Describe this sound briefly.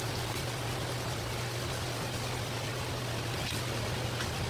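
A filleting knife working through a rock bream, giving a few short sharp clicks and taps.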